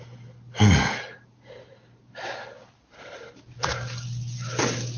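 A man breathing hard after exertion: a loud voiced sigh about a second in, then quieter breaths. A steady low hum and a few clicks come in near the end.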